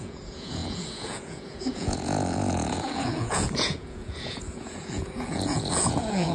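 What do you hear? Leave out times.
French Bulldog vocalising: a run of short grunts that rise and fall in pitch, with a few sharp clicks in between.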